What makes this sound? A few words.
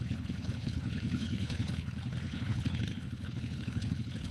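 ATV engine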